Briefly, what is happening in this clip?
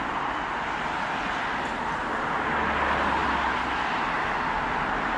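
Road traffic passing close by: a steady rush of car tyres and engines that swells and eases as vehicles go past.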